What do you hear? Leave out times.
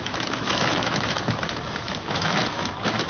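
A cordless drill with a mixing paddle runs steadily, stirring liquid in a plastic bucket.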